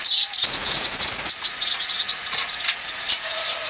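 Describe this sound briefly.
Electric arc welding on steel plate.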